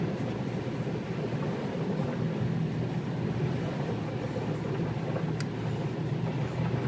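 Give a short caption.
Inside a car driving through a flooded street.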